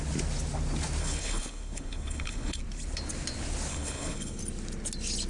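Charter boat's engine running with a steady low hum. From about two seconds in, light metallic clicks and jingles come from fishing tackle being handled.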